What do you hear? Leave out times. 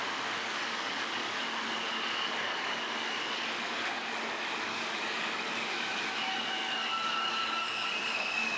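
R160 subway train pulling out of the station: a steady rumble of wheels on rail with repeated short, high-pitched wheel squeals.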